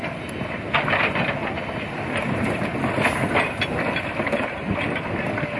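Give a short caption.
Heavy construction machinery running: the diesel engines of a concrete mixer truck and excavators, with irregular metallic clanks and knocks from the machines working among boulders.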